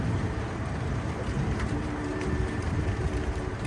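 Thunderstorm ambience: a low, steady rumble with no sharp cracks.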